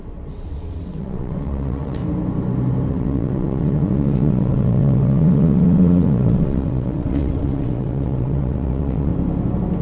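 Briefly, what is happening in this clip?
Mercedes-Benz O 530 G Citaro articulated bus engine and Voith automatic gearbox, first running low and steady.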